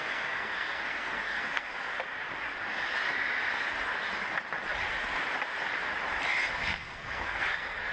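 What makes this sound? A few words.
ice skates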